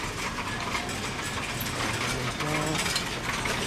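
Wire shopping cart rolling over a smooth store floor, its wheels and basket giving a steady rattling rumble.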